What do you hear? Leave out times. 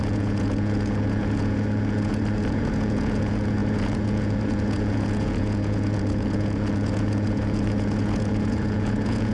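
A vehicle's engine running at a steady cruising speed, a constant low drone, with noise from travel over a snow-packed road.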